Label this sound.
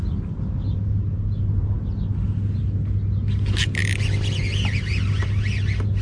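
bird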